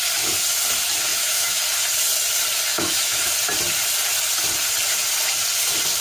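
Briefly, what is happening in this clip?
Beef cubes sizzling steadily in hot oil in a stainless steel pot while being stirred with a wooden spoon, seared to brown and caramelize them.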